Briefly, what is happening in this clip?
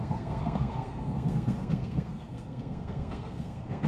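Kawasaki C151 metro train running on the line, heard inside the car: a steady rumble of wheels and traction equipment with a faint steady motor tone.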